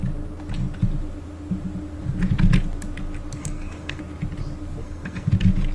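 Scattered clicks of a computer keyboard and mouse, including scroll-wheel clicks, at irregular intervals over a low steady hum.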